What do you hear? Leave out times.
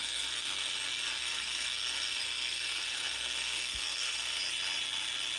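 Handheld power grinder running steadily against the top of a cement column, grinding the concrete surface smooth and level: a constant high whine over gritty noise.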